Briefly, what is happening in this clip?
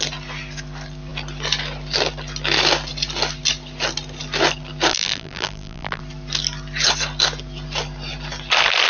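Crunchy fried snacks being bitten and chewed close to the microphone, in short separate crunches.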